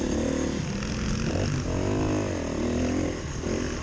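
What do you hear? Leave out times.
KTM 350 EXC-F's single-cylinder four-stroke engine at race pace, revving up and dropping back again and again as the rider shifts gears and throttles through the bends.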